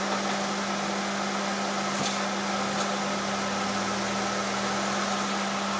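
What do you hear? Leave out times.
Vehicle engine idling: a steady drone with a constant low hum and hiss over it, unbroken throughout.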